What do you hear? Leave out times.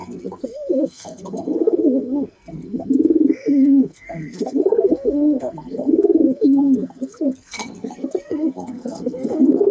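Several domestic pigeons cooing, the low coos overlapping almost without a break for about the first two-thirds.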